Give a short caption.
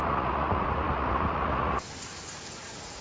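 Steady rushing of floodwater and heavy rain: a continuous hiss with no distinct events.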